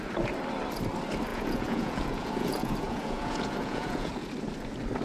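E-mountain bike rolling fast over a trail of dry fallen leaves: tyres rustling through the leaves and the bike rattling, with a few sharp knocks from bumps and wind on the microphone.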